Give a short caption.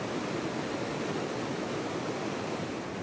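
Waterfall pouring over a rock face, a loud, steady rush of falling water.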